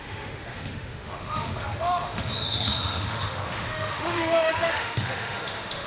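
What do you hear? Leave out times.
A basketball being dribbled on a hardwood gym floor.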